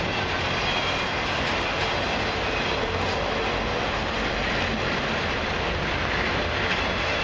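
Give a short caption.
Autorack freight cars rolling slowly past: a steady rumble of steel wheels on rail.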